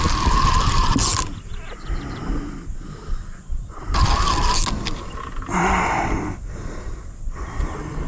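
Carp fishing reel running in two bursts of about a second each, during the fight with a hard-pulling hooked carp.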